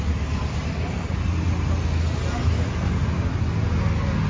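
Street traffic: motorcycles and a car passing, with a steady engine rumble.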